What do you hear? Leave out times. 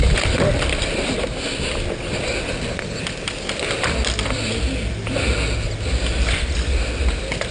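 Movement noise of an airsoft player walking through grass, picked up by a head-mounted camera: an uneven low rumble with scattered sharp clicks.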